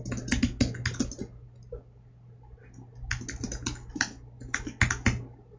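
Typing on a computer keyboard: a quick run of keystrokes at the start, a pause of about two seconds, then a second run of keystrokes from about three seconds in.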